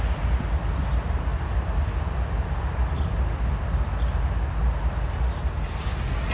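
Freight train of boxcars, centerbeam flatcars and tank cars rolling past, a steady low rumble of wheels on the rails.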